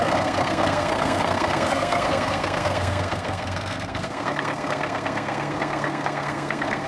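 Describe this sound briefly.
GAZ-66 off-road truck's engine running and revving while working through boggy ground.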